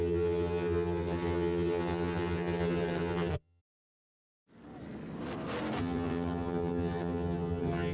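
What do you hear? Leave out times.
Sportbike engine under hard acceleration: its pitch drops for a moment.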